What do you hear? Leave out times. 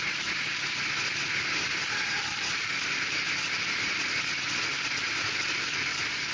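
Go-kart engine running hard at racing speed, heard from a camera mounted on the kart, under a steady rushing noise.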